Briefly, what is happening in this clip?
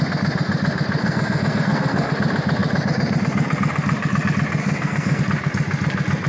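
Yamaha V Star 650's carbureted 649cc V-twin running at a steady idle through Vance & Hines slash-cut exhaust pipes.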